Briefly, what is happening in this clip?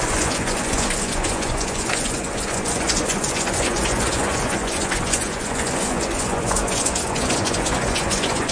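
Steady rain falling, a dense hiss dotted with the ticks of single drops striking.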